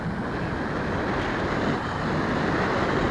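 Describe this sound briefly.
Airflow rushing over the onboard camera's microphone on a model airplane in flight, swelling and easing as the plane manoeuvres. A faint high whine rises and falls above it.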